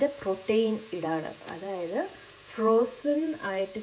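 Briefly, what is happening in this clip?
Onions and masala frying in an enamelled cast-iron pot, sizzling.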